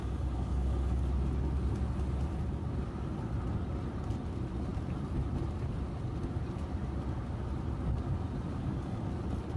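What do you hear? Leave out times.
Steady engine and road noise from inside a delivery vehicle's cab while driving.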